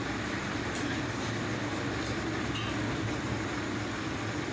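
Steady noisy background rumble and hiss, with a few faint clicks of chopsticks and cutlery against plates.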